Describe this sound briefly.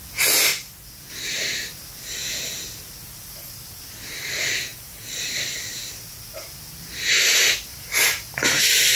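A man breathing close to the microphone.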